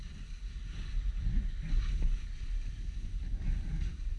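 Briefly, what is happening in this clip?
Wind rumbling on the microphone during a fast downhill run on snow, with bursts of hiss and scraping from edges sliding over packed snow.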